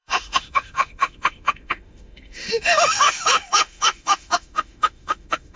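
A man laughing hysterically in a rapid run of high 'ha-ha' bursts, about four a second, loudest in the middle and thinning out toward the end.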